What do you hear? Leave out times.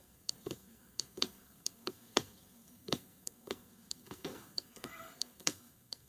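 Punch needle punching through fabric stretched tight in a wooden embroidery hoop.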